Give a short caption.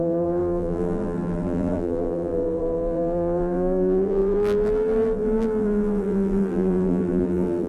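Motorcycle engine under way.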